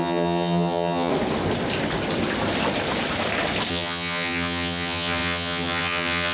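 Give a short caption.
Steady heavy rain falling.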